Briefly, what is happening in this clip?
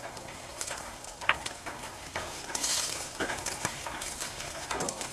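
Bacon-wrapped spring rolls sizzling and crackling on a gas grill's grate, with short clicks of metal tongs as they are handled.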